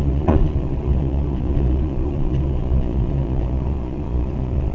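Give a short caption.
Passenger train running, a steady low rumble of wheels and carriage on the track, with a few short clicks here and there.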